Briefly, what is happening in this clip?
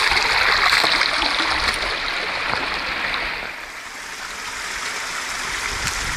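A creek running and babbling over rocks in a steady rushing wash, its sound shifting abruptly a few times. Scattered low thumps run underneath.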